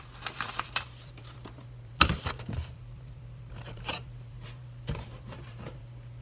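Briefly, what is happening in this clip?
Cardboard toy box being opened by hand.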